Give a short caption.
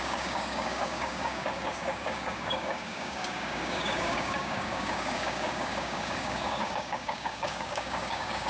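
Shantui DH17C2 bulldozer's diesel engine running steadily with a rapid, even clatter.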